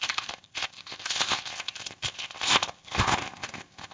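Foil wrapper of a baseball card pack crinkling and tearing as it is pulled open by hand, in crackling bursts, with a low bump just after two and a half seconds in.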